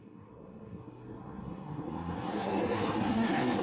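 Racing superbike accelerating up the straight toward the listener. Its engine note climbs in pitch and grows louder, with a quick gear change near the end.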